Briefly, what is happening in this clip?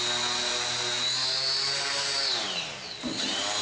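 Predator 37 electric sustainer motor driving its propeller, a whine of stacked tones.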